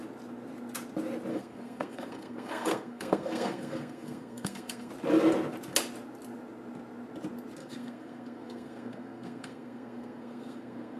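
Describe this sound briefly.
Clicks and knocks of the ASUS K40IN laptop's plastic case being handled.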